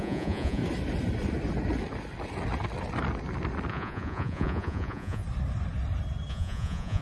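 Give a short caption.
Double-stack intermodal freight train rolling past: a steady rumble of steel wheels on the rails, with scattered clicks and knocks as the well-car wheels pass over rail joints.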